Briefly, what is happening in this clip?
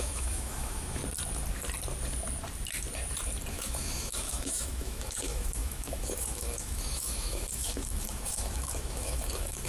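Close-up chewing and mouth sounds of a person eating rice and side dishes by hand, with many short sharp clicks and smacks throughout.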